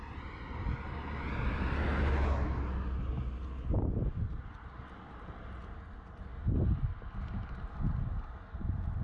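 A car passing on the road, growing louder to a peak about two seconds in and then fading, over a steady low rumble of wind on the microphone. Two short low gusts or bumps come about three and a half and six and a half seconds in.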